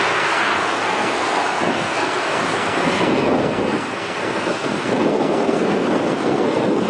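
Jet airliner engines running on the ground at an airport, a steady loud rushing noise that shifts in character about two and a half to three and a half seconds in.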